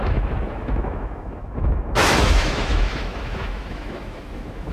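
Thunder: a low rolling rumble with a sharp crack about two seconds in that slowly rolls away.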